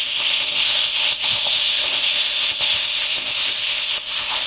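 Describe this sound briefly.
Cauliflower and potato frying with spice paste in a metal kadhai: a steady sizzle.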